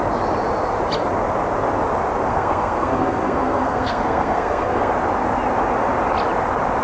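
Steady, even outdoor background rumble with a few short, high bird chirps scattered over it, three of them clearest.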